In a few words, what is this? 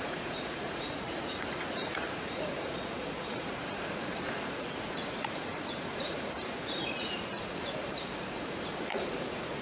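footsteps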